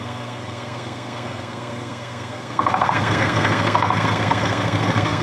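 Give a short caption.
Jet JMD-18 mill-drill's spindle running a half-inch carbide end mill at about 1600 RPM with a steady hum.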